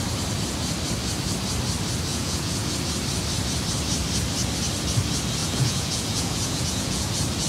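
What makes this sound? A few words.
cicada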